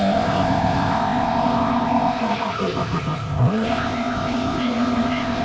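Small petrol engine running at high revs, easing off and dipping in pitch about two and a half seconds in, then revving back up and holding steady before slowly winding down near the end.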